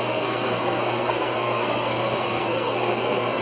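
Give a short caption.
Vent fan of the microwave above the stove running steadily, a constant hiss with a low hum, drawing off the cooking smoke.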